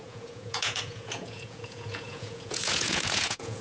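Paintbrushes clicking and rattling against each other in an easel tray as one is picked out. A few light clicks come about a second in, then a short burst of clatter near the end.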